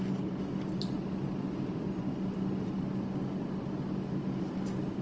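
Room tone: a steady low hum, with a faint tick or two.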